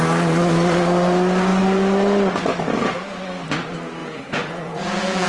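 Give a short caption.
Rally car engines revving hard at full attack on a tarmac stage, their pitch climbing and dropping with gear changes and corners. Three separate car passes are cut together.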